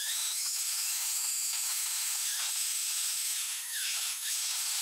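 Car dashcam audio sped up about 36 times, so the engine and road noise become a continuous high, whining chatter with many quick pitch glides rising and falling and nothing low.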